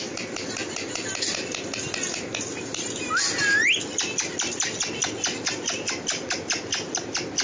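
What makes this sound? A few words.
parrot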